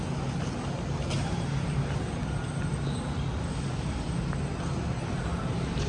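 Steady low rumble of a moving vehicle, with an even hum underneath.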